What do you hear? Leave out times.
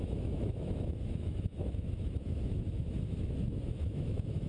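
Steady, loud wind rush buffeting the microphone of a camera mounted on a hang glider's wing in flight, from the airflow at flying speed.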